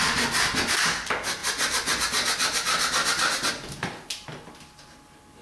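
Transfer tape being peeled off a vinyl wall decal, a rapid ripping crackle that stops about three and a half seconds in.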